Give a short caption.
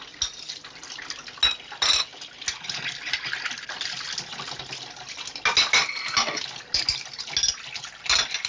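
Water running from a tap into a sink.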